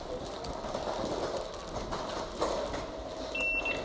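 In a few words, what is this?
card reader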